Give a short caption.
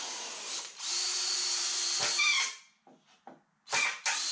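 Handheld power drill driving screws into the wooden table legs.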